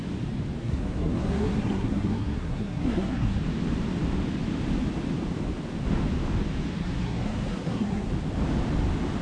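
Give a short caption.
Ocean surf breaking on a sand beach, mixed with wind buffeting the microphone: a steady rushing noise, heaviest in the low end, swelling and easing as the waves come in.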